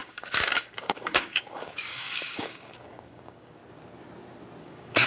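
Daisy Red Ryder lever-action BB gun handled and cocked, with a string of sharp metallic clicks in the first second or so. Near the end it fires one loud, sharp shot.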